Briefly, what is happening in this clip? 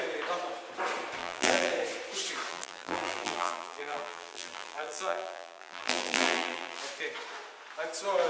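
Boxing gloves striking hand-held training pads: an irregular series of sharp slaps and thuds, with voices talking between the strikes.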